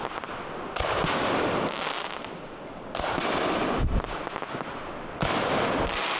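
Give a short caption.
Aerial shells of a professional fireworks display bursting overhead in quick succession: a running series of sharp bangs, each trailed by a rush of noise.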